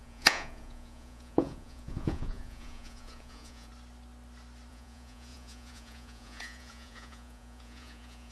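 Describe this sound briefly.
Metal parts of a wooden transitional hand plane clinking and knocking against its wooden body and the bench as they are handled and fitted: a dozen or so sharp clicks and clanks.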